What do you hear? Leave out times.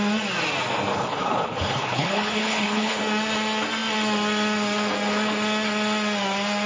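Log splitter's motor running steadily.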